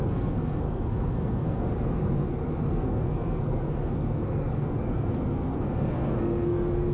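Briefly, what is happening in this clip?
Cabin sound of a Corvette ZR1 at about 320 km/h: a steady, loud roar of wind and tyres.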